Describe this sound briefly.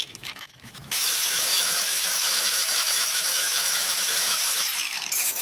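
Belt grinder running, with a steady motor hum under the rasping of a steel knife blade pressed against the abrasive belt as its profile and tang are ground.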